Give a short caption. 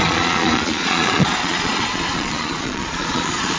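Milking parlour machinery running with a steady mechanical hum.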